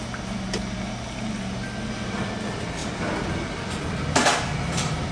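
A steady low hum in a commercial kitchen, then two short splashes about a second apart as a large slab of beef is dropped into a steel stockpot of broth.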